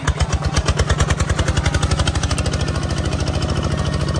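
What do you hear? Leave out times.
Kubota ZT155 single-cylinder diesel engine on a walking tractor, working under load while pulling a disc plough through soil.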